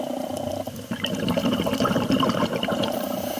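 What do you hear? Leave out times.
Scuba diver's breathing through a regulator, heard underwater.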